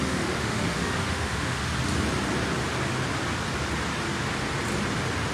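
Steady rushing of water as cars plough through deep floodwater on a city street, with a low hum of traffic beneath it.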